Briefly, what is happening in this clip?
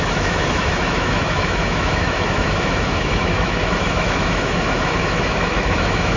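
Belt conveyor running.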